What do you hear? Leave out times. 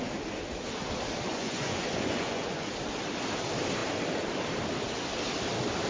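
Wind buffeting the microphone: a steady rushing noise that swells and eases a little, with no other sound standing out.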